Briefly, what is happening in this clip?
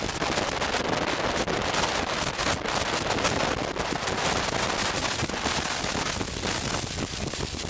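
Wind rushing over a helmet-mounted camera microphone on a motorcycle at road speed, with the bike's engine underneath.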